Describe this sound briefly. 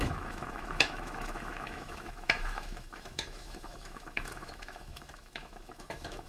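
Wooden spatula stirring a simmering chicken stew in a nonstick pan, with the liquid bubbling and the spatula scraping and knocking against the pan in irregular clacks. The knocks come louder and in clusters later on.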